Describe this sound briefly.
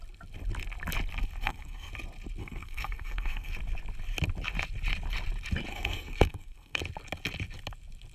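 Underwater water noise picked up by a submerged camera: gurgling and sloshing with a low rumble and many scattered clicks.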